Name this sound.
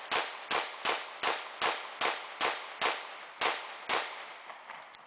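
pistol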